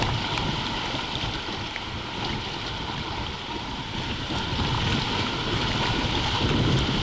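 Water rushing under an inflatable raft tube as it slides down a water-slide flume, with wind buffeting the microphone; the noise grows louder near the end.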